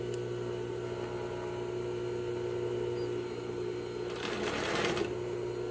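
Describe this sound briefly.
Sewing machine running steadily as it sews an understitch along a seam, a continuous motor hum, with a few brief noises at irregular moments.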